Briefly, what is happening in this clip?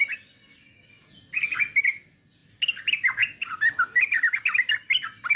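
Yellow-vented bulbul (trucukan) singing.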